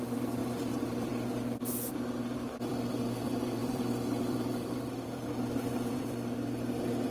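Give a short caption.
Small wood lathe's electric motor switched on and running at a steady speed with an even hum as it spins a pen blank.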